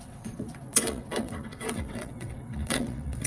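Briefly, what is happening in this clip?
Small metal parts clicking and scraping as a bolt and nut are fitted by hand through a steering cable eyelet on a jet pump nozzle linkage.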